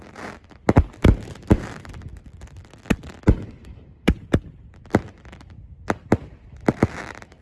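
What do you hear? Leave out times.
Consumer firework mortar barrage going off: a rapid series of sharp bangs from the shots launching and bursting, with a few stretches of crackle. After a few scattered bangs and a short lull.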